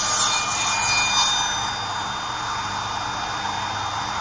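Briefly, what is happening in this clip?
STROMAB CT 800 mitre saw cutting a wooden block.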